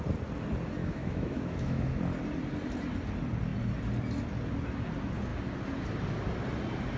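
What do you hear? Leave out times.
Low rumble of road traffic.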